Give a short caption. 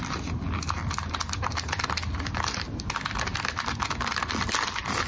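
Small plastic keys of the PinePhone Pro's keyboard case clicking rapidly and irregularly as they are mashed with both hands.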